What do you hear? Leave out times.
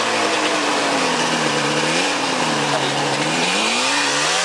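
Yamaha SRV 540 snowmobile's fan-cooled two-stroke engine under way, its pitch rising and falling again and again as the throttle is opened and eased off. A steady high whine runs alongside.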